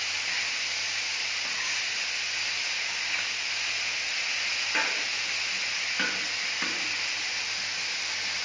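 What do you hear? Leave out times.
Shredded vegetables sizzling and steaming on a hot steel flat-top griddle as stock is stirred in, a steady hiss throughout. Now and then a sharp clink of a metal spatula strikes the plate.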